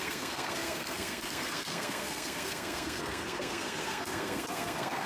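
Hot oil sizzling steadily in a large wok as battered vegetable fritters (twigim) deep-fry, with scattered small crackles and pops through the hiss.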